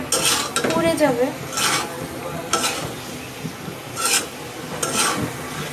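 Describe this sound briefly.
A spatula stirring and scraping chicken and chana dal in a metal karahi, with repeated scrapes against the pan over a steady frying sizzle.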